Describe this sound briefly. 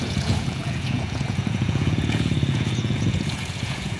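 Water pouring and splashing from a bucket onto a water buffalo's back, over a steady low rumble.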